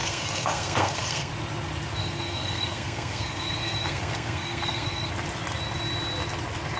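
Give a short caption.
Chinese-style eggplant stir-fry sizzling in a frying pan in its sauce, with a spatula knocking against the pan a few times.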